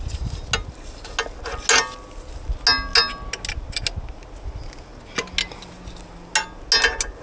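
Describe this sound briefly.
Metal hand tools clicking and clinking against the engine's brackets as the lock nut on the AC compressor is tightened.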